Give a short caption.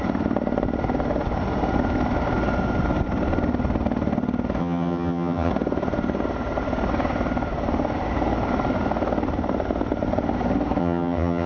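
Sikorsky S-64 Skycrane helicopter running steadily and loud: a thin, steady turbine whine over a deep, continuous rotor drone.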